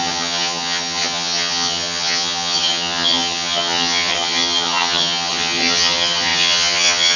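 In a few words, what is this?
birds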